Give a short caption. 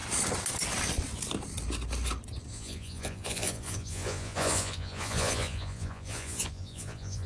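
Scattered light clicks and clinks of oil-soaked clutch plates being slid one by one onto a Hinson clutch basket and hub.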